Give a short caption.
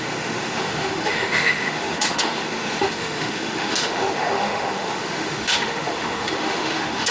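Electric stirring popcorn popper with a clear dome lid: kernels popping against the dome over a steady hiss.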